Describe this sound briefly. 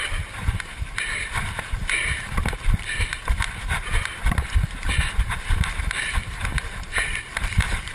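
A metal chariot frame bouncing over rough grass as it is pulled at a run: an irregular stream of knocks, rattles and jolts, with running footsteps.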